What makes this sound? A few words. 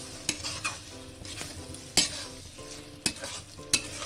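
stirring pan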